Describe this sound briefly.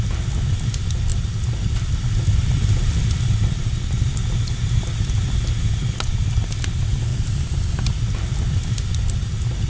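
Crackling fire: a steady low rumble of flames with scattered sharp crackles and pops.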